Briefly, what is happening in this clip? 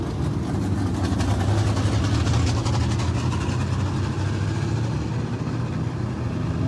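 Dirt modified race cars' engines running hard on a dirt oval.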